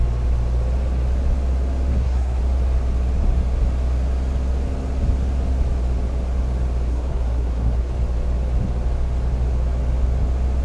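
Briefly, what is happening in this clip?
Jeep Cherokee XJ driving slowly uphill on a dirt track: a steady low engine-and-drivetrain rumble with a constant drone, no revving changes.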